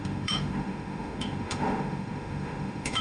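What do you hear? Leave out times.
A metal fork clinking against glass bowls as cut raw potato pieces are pushed from one bowl into a bowl of batter.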